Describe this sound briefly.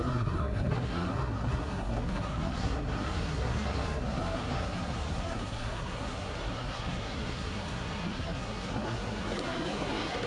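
Strong wind buffeting the microphone over heavy storm surf breaking on the shore.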